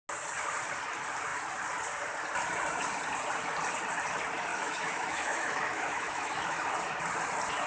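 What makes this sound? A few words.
rain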